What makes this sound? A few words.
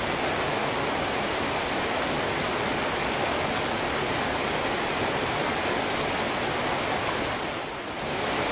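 rain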